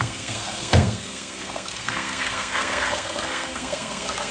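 Tap water running and splashing through a plastic colander of raw peanuts in a stainless steel sink as the peanuts are rinsed, louder from about two seconds in. A single thump comes about a second in.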